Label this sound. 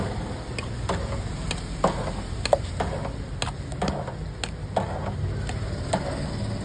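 spoon on bowl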